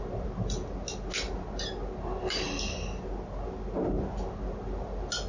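Metal spoon clinking against drinking glasses of water: a string of light, sharp clinks, one about two seconds in ringing briefly like glass. A duller soft knock follows about three and a half seconds in.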